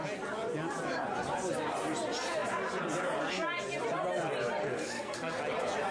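Many people talking at once in a hall: overlapping, indistinct chatter with no single voice standing out.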